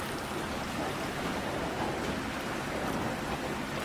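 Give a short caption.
Boat engine running steadily with a low hum.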